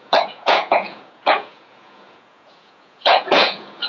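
Chalk on a blackboard as a word is written: six short, sharp strokes, four in the first second and a half, then a pause and two more near the end.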